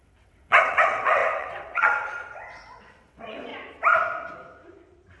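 A dog barking excitedly during an agility run: a quick string of barks about half a second in, then two more near the middle, echoing in a large hall.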